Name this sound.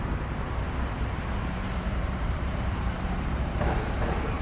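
traffic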